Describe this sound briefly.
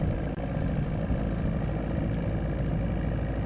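Wind buffeting the microphone in a steady, loud rumble, with a faint steady hum underneath.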